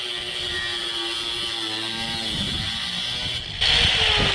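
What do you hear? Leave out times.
Angle grinder with a cut-off disc cutting through a metal bar.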